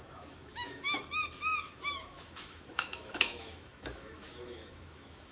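Capuchin monkey giving a quick run of about five short, high chirping calls, each rising and falling. A couple of seconds later come two sharp knocks, the water bottle being handled on the stone counter.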